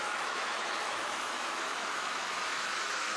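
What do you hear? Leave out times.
City street traffic: buses and cars running past.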